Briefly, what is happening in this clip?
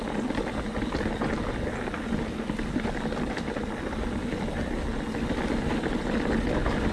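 Mountain bike ridden over a rocky trail.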